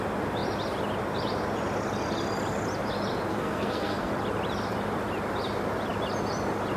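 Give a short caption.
Steady rushing of a shallow stream, with small birds chirping again and again over it.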